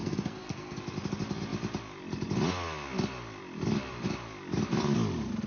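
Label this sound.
dirt bike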